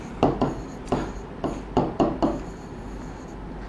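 Stylus tapping and sliding across the glass screen of an interactive display as numbers are handwritten: a run of short strokes over the first two seconds or so, then quieter.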